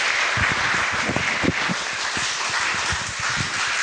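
Audience applauding steadily, with a few dull low thumps mixed in.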